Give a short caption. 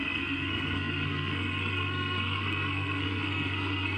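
Motorcycle engine running at a steady cruising speed while the bike rides along a road, with road and wind noise, picked up by a camera mounted low by the front wheel. The engine note holds steady throughout.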